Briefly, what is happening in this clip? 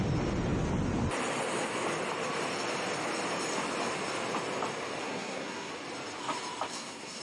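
JR Hokkaido H100 "DECMO" diesel-electric railcar running past close by.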